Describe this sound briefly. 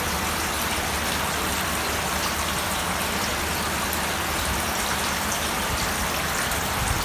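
Water spraying from a pipe along the edge of a catfish egg-hatching tank, falling onto the tank's water in a steady, even splashing.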